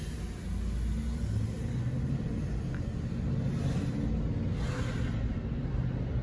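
Engine and tyre rumble heard inside a moving car, growing louder about half a second in as the car picks up speed, with a few brief whooshes in the second half.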